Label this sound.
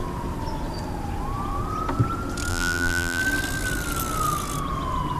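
siren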